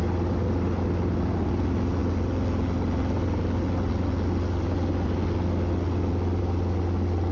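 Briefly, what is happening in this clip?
Robinson R22 helicopter hover-taxiing low over the ground: a steady, loud drone of rotor and engine with a strong low hum, unchanging throughout.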